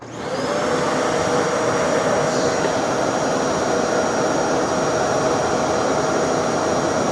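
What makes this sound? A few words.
vacuum cleaner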